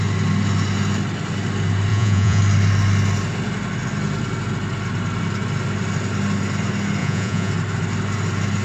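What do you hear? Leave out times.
DZM-5 pill making machine running.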